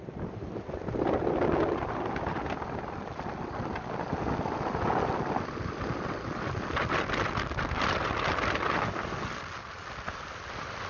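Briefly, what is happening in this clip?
Wind rushing and buffeting over the microphone of a camera carried on a moving motorcycle, with road and engine noise beneath. The rushing surges louder now and then.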